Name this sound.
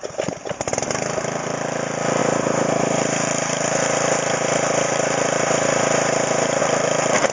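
rototiller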